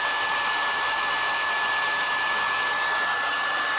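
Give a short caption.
Handheld hair dryer blowing steadily with a constant high whine over its airflow noise, drying fresh paint on a plaster frame.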